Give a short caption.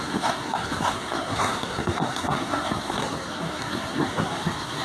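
Hoofbeats of a polo horse cantering on the soft dirt floor of a corral: a run of dull, uneven thuds that come and go in loudness as the horse circles.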